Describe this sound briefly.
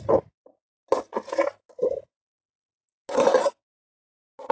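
A metal ladle scraping and clinking against a metal cooking pot as braised beef and radish are stirred and scooped, in about four short bouts.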